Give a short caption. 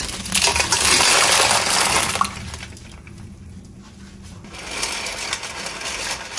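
Shellfish in their shells are dropped into a stainless steel pot of water and stirred with a ladle, the shells clattering against the pot and each other.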